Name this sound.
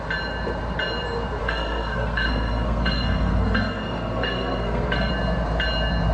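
locomotive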